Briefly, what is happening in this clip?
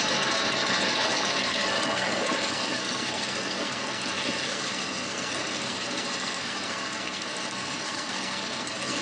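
Boxford lathe running with its chuck spinning while a boring bar cuts an 8 mm bore.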